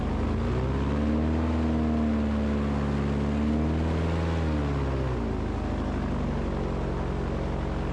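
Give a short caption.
Engine running loudly and steadily.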